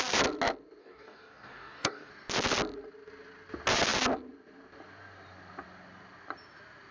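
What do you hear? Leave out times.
Steady street noise from the busy roadside.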